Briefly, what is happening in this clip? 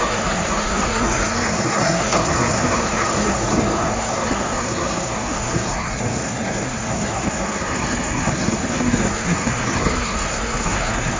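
Tractor-driven grain thresher running steadily while threshing, with its drum and fans giving a constant hum with a high steady whine over it, together with the tractor's engine.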